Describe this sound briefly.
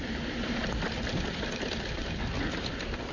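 Wind buffeting the microphone over the rumble and rattle of a mountain bike running down a dirt downhill trail.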